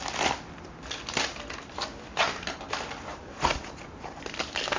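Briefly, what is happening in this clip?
Plastic wrap and foam packing crinkling and rustling as they are pulled off a new road bicycle, in dense, irregular crackles with occasional sharper knocks.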